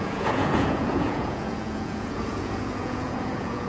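Caterpillar 992G wheel loader's diesel engine running steadily while it tips a bucketful of dirt into a dump truck, with a louder rumble of the load pouring into the truck bed about half a second to a second in.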